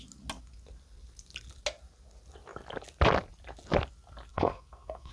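A person gulping soda from a can, four loud swallows about two-thirds of a second apart starting about three seconds in, after a few faint clicks.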